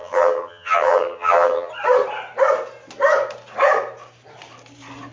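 A dog barking repeatedly, about eight barks at roughly two a second, stopping about four seconds in.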